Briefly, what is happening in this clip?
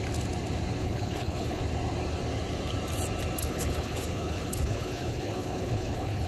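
Steady low rumble of wind on the microphone.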